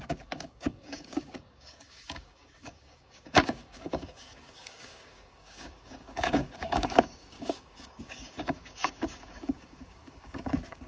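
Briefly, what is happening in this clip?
Plastic air filter housing lid on a Ford Focus 1.0 EcoBoost being pressed and wiggled onto the housing so its edge seats in the groove: irregular clicks and knocks of plastic with rubbing and scraping between them.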